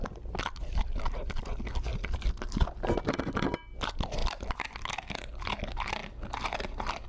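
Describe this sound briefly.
Golden retriever chewing and eating food, a dense run of quick clicks throughout.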